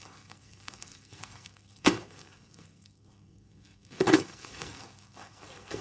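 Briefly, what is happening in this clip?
Black bubble-wrap parcel packaging being torn open and crumpled by hand: irregular crinkling and crackling of plastic throughout, with a few louder sharp cracks.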